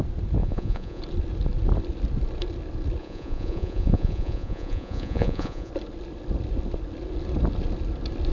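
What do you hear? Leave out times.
Wind buffeting the microphone of a camera on a moving bicycle, over a steady rumble of tyres on pavement, with scattered sharp clicks and rattles.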